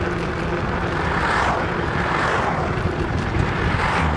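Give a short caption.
Bicycle tyres humming on pavement with wind rushing over the bike-mounted microphone during a ride.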